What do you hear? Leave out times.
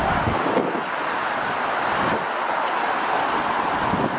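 Steady traffic noise from a dual carriageway.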